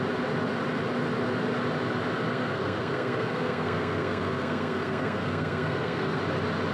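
Steady hum and hiss of a Hitachi Rail tram's onboard equipment (ventilation and electrical systems), heard inside the passenger cabin while the tram stands still, with a few faint steady tones running through it.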